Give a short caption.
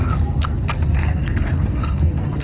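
Puppies crunching and chewing pieces of dry biscuit: an irregular run of short, crisp cracks over a steady low rumble.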